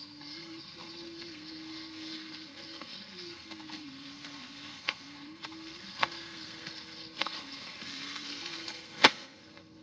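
Sharp snaps of a hand sickle cutting through green fodder stalks, four strokes, the last near the end the loudest. Behind them, a bird chirps in quick repeated notes.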